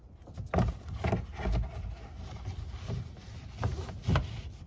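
Handling noise of a kayak tie-down strap being knotted: rustling webbing with a scattered series of soft knocks and thumps against the kayak and rack.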